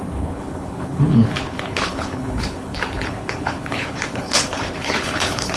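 Crispy noodle snack being chewed: a run of small, sharp crunches, with a brief hum about a second in.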